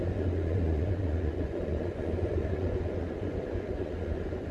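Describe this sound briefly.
Steady road noise inside a car cruising at highway speed: tyre and engine rumble, heaviest in the low end.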